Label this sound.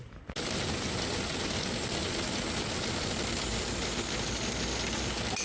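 rain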